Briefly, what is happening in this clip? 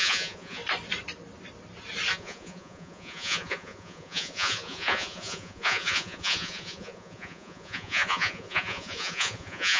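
Papers and books being handled and set down on a shelf: irregular rustling with scattered light knocks and taps.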